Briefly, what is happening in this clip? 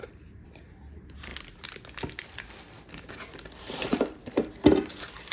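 Cardboard box being opened and its contents in a clear plastic bag slid out.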